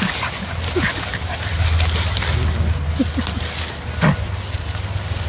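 Briard puppies at play, giving a few short, soft puppy sounds. A single sharp click comes a little past halfway.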